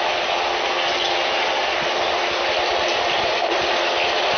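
Steady rushing noise that holds even, with no distinct knocks or tones.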